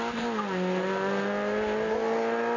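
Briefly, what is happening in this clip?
Rally car engine accelerating hard away out of a hairpin, its pitch climbing steadily.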